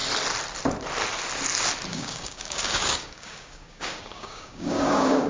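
Plastic packaging bag crinkling and rustling as it is pulled off a rack-mount network switch, with a sharp knock about half a second in. Near the end there is a louder, lower sound lasting under a second.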